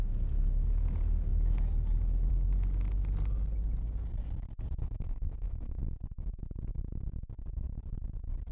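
Road and wind noise of a moving car, heard from inside the car: a loud, steady low rumble, strongest in the first half.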